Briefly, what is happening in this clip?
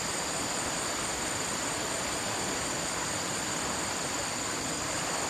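Flowing stream water rushing steadily.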